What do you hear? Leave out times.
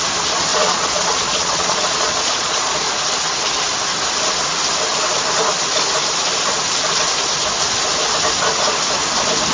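Steady rain falling in a thunderstorm: an even hiss with a few sharper taps.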